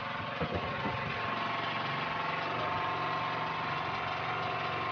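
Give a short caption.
An engine running steadily at an even idle aboard the outrigger fishing boat.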